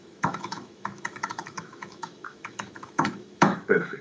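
Typing on a computer keyboard: a run of quick, uneven keystrokes, with two louder key strikes near the end.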